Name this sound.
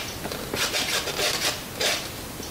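paper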